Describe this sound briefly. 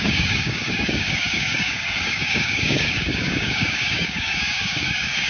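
A big flock of little corellas screeching together in a dense, unbroken din.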